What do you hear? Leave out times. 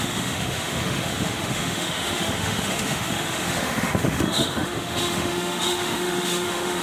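Kubota DC-105X rice combine harvester running steadily as it cuts and threshes, a constant diesel engine and machinery drone with a steady hum.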